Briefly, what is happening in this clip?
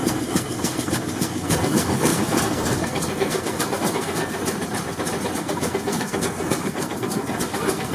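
A. D. Baker Uniflow steam traction engine running steadily, its exhaust and valve gear giving a fast, even beat.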